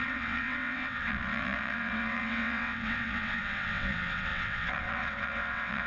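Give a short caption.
Peugeot 106 rally car's engine heard from on board, pulling hard through the revs and dropping back at each gear change, over and over, with road and wind noise underneath.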